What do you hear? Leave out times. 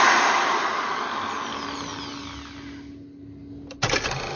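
J.LD Tool J13-2 580 W corded impact drill running free: a few faint clicks.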